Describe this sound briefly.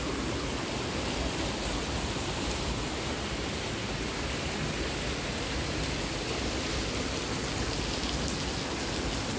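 Steady rush of water from a monsoon waterfall.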